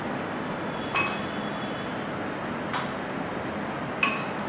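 A metal spoon clinking against glass dishes three times, each a short ringing clink, the last the loudest, as strawberries are scooped from a glass bowl into glass dessert cups.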